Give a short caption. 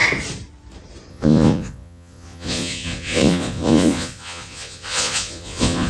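A foil pouch of Whiskas kitten food being torn open and crinkled.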